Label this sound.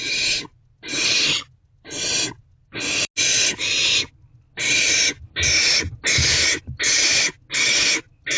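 barn owlet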